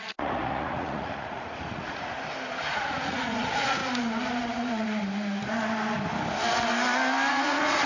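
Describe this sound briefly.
Peugeot 207 S2000 rally cars' naturally aspirated 2.0-litre four-cylinder engines revving hard at full rally pace.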